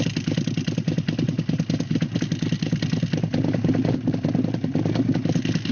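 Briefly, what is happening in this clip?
A motorcycle engine idling, heard close up at its carbon-fibre exhaust silencer: a steady, fast-pulsing low exhaust note that stays even throughout.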